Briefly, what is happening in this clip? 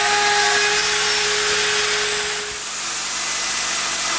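CNC router spindle milling aluminium with a carbide end mill on a Mostly Printed CNC: a steady high whine over a hiss.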